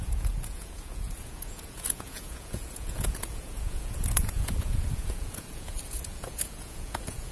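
A knife cutting through the nylon mesh of a gillnet to free a carp: scattered sharp snips and clicks over a low rumble.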